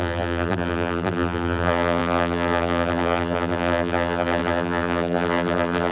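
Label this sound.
truck engine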